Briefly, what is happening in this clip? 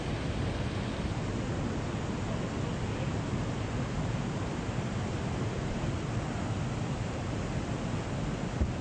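White water of a mountain stream and waterfall rushing over boulders: a steady, even rush of water noise.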